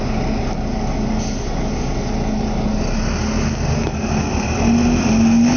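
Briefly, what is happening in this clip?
Diesel buses running close by in three short clips: a double-decker bus's engine idling steadily.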